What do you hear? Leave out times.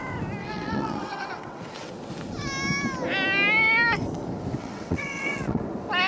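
Calico cat meowing again and again, about ten meows, some short and some drawn out.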